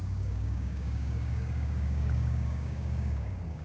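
Low steady rumble of a car moving slowly, engine and road noise, growing loudest a little after two seconds in and easing off near the end.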